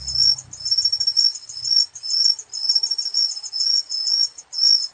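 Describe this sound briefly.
Crickets chirping steadily: a high, rapidly pulsed trill broken by short regular gaps, with a fainter lower chirp beneath it. A brief low rumble comes late on.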